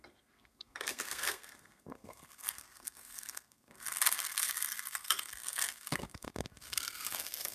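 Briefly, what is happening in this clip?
Close-up eating sounds: a person chewing and crunching food, with small clicks and smacks.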